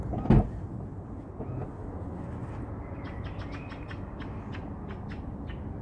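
Renault Koleos tailgate latch releasing with one sharp, heavy clunk about half a second in, as the tailgate is opened. A few seconds later comes a quick run of about a dozen short, sharp high-pitched ticks.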